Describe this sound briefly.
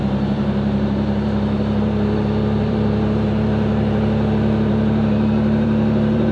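Diesel railcar engine heard from inside the car, building power as the train pulls away from a standstill.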